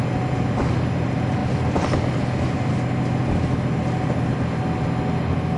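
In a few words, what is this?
bus engine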